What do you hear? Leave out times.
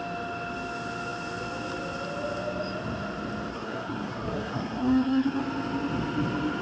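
Daegu Metro Line 2 electric train pulling out of a station and accelerating into the tunnel, heard from inside the car.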